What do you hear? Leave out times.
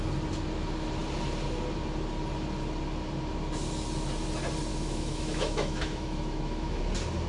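Volvo B7 double-decker bus's diesel engine and drivetrain heard from inside the upper deck.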